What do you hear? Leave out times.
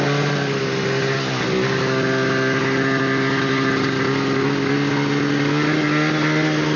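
Snowmobile engine running under load at a steady high speed, its pitch held even for most of the stretch.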